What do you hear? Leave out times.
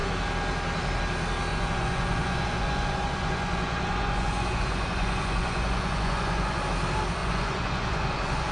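YTO 904 tractor's diesel engine running steadily, heard from inside the cab, with a faint steady whine over the low engine hum.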